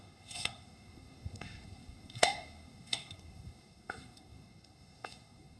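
A metal spoon clinking against a stainless-steel bowl as marinated chicken pieces are stirred and scooped: about six sharp clinks, the loudest about two and a half seconds in.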